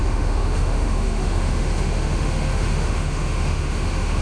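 Diesel engines of parked tour buses idling, a steady low rumble.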